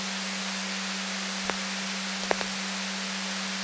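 A scanner receiving a VHF fire dispatch channel between announcements: steady radio hiss with a low steady hum under it, and two faint clicks near the middle.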